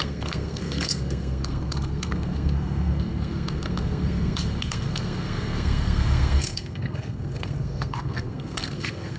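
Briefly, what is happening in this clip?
Plastic mailer bag crinkling and tearing as it is opened by hand.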